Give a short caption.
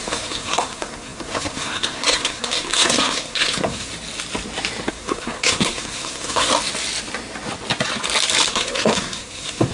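Clear plastic shrink-wrap crinkling and tearing as it is stripped off trading-card boxes, with foil-wrapped card packs rustling as they are handled; irregular crackles and snaps throughout.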